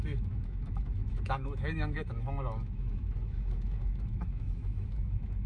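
Steady low rumble of a car's engine and tyres, heard from inside the cabin while driving, with a voice speaking briefly about one and a half seconds in.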